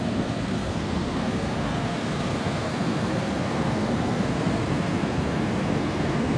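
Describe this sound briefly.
Ocean surf breaking on the shore, a steady rush of waves.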